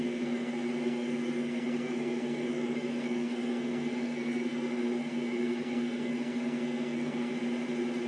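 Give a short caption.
A steady, unchanging low hum with a couple of fixed tones.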